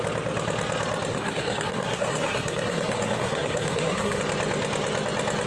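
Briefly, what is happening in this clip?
John Deere two-cylinder tractor engine running steadily under load as the tractor drags a sled of concrete blocks.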